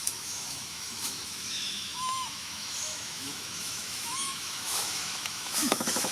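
Dry leaf litter crackling and rustling for about a second late on, as macaques move over it. Earlier there are two short, soft hoot-like calls about two seconds apart, over faint high bird chirps.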